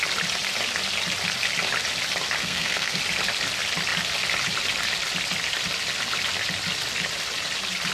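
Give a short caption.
Flour-dredged pork chops frying in hot oil in a stainless steel skillet.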